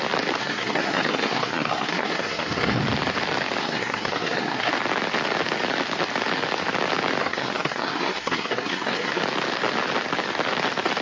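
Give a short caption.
Heavy rain pouring down steadily in a dense, even hiss.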